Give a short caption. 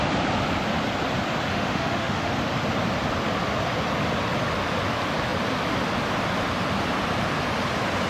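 Shallow river cascade rushing steadily over broad rock slabs.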